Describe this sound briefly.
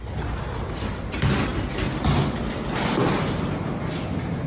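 Electric garage door opener running as the sectional door rises, under a steady rumble of rain that grows as the door opens. Five sharp knocks or thuds stand out.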